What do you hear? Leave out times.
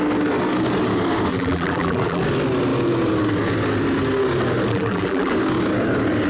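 Dirt-track race car engines running loud and steady as a pack laps the oval. Several engine pitches rise and fall over one another as the cars come past.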